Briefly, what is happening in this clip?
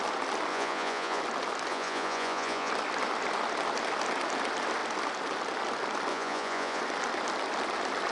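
A large crowd of soldiers applauding steadily.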